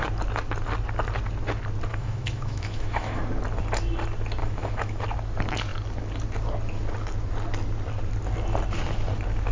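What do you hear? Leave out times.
Close-miked chewing and mouth sounds of a person eating mutton biryani by hand: many short clicks and smacks of chewing and handling the rice, over a steady low hum.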